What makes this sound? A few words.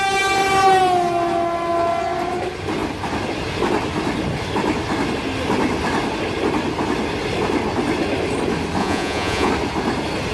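train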